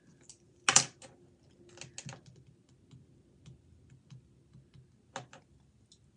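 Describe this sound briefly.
Rubbing strokes on a drawing canvas.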